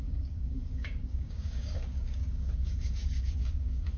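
Paper tissue rubbing and crinkling as it wipes a dog's mouth and is then folded by hand, with a few faint clicks, over a steady low hum.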